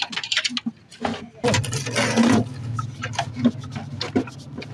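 Clicks, taps and rustles of hands working cables and plastic parts inside a photocopier, as the two cables of a replacement corona (charging) assembly are fed into the machine. The loudest knock comes about two and a half seconds in, over a low steady hum that starts about one and a half seconds in.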